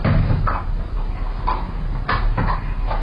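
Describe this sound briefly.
Irregular faint knocks, taps and rustles.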